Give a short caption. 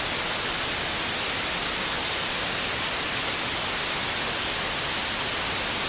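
Steady white noise hiss.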